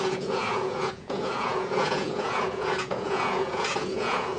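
Metal spoon scraping around the inside of an aluminium pot while stirring thick rice porridge, in a steady run of about two strokes a second.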